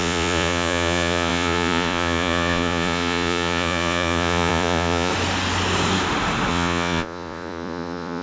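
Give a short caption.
German fire engines on emergency runs, two-tone sirens alternating over diesel engine noise.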